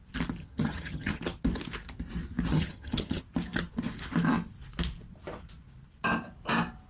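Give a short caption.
Hands kneading and squeezing sticky foam slime, a continuous run of wet crackles, squelches and small pops as it is pressed and pulled apart.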